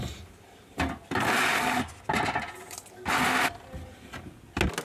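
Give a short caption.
Kitchen clatter: a wooden cabinet door and a ceramic mug handled on a granite counter, with a coffee maker filling the mug in short bursts.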